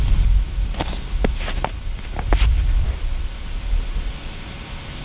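Wind buffeting the microphone with a steady low rumble. About a second in, a quick run of five or six short, sharp clicks or pings cuts through it.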